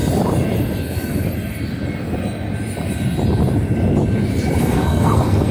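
BNSF double-stack intermodal freight train rolling past: a loud, steady rumble of steel wheels on the rails, easing slightly for a moment partway through before picking up again.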